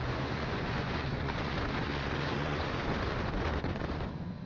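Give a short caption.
Honda CRF125's single-cylinder four-stroke engine running hard at racing speed, over wind noise.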